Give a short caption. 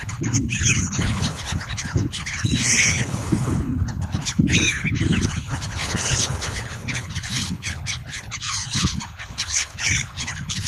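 A flock of gulls calling over and over as they swoop for thrown food, over a steady low rumble of wind and sea.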